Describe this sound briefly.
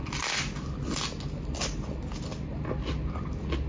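Close-miked eating: ongoing chewing and small wet clicks of a hand mixing rice and curry.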